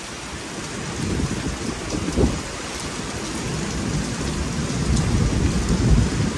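Kalbaishakhi (nor'wester) storm: a steady hiss of rain and wind, with irregular low rumbling that swells about four and a half to five and a half seconds in.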